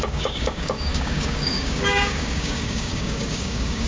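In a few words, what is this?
cleaver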